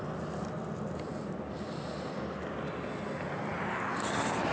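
Steady rush of wind and road noise from an electric motorcycle on the move, swelling for a moment about three and a half seconds in.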